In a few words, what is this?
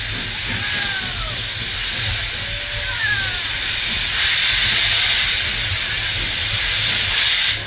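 steam locomotive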